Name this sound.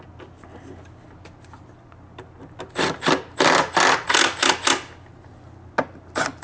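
cordless driver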